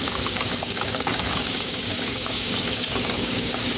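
Fatty pork, onions and ginger sizzling in oil in a nonstick pan: a steady hiss with many small crackles, as a wooden spatula stirs and scrapes the pieces around the pan.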